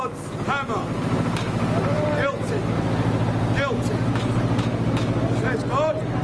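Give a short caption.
Street traffic with a double-decker bus engine running, a steady low hum, under snatches of passing voices.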